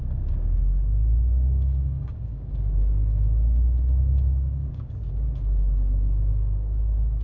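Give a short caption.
MAN TGX 470 truck's straight-six diesel running at low city speed, heard inside the cab as a deep, steady rumble. Its pitch steps up and down.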